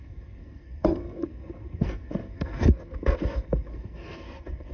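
A string of sharp knocks and clicks, the loudest about a second in and again near the three-second mark, followed by a short rustle.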